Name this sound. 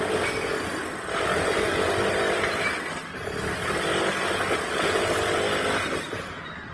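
jackhammer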